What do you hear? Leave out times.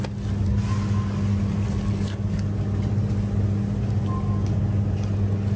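Steady low hum of a supermarket frozen-food display case, with the plastic wrap of a frozen chicken pack rustling and clicking as it is picked up and turned over. Three short faint beeps sound in the background.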